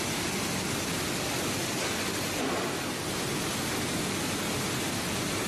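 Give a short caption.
Mushroom pre-cooking (blanching) machine line running.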